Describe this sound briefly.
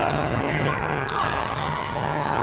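Basketball dribbled and bouncing on a hardwood gym floor during play, amid overlapping shouts and chatter from players and spectators, echoing in a large gym.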